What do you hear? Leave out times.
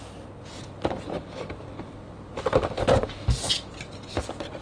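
A cardboard Funko Pop box and its clear plastic tray being handled and opened.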